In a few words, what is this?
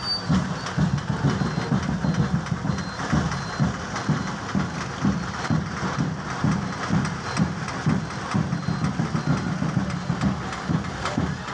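engine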